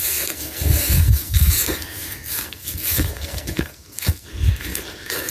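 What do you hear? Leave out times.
Footsteps through tall grass and weeds, with irregular rustling and crackling of stems and short low thumps of the steps.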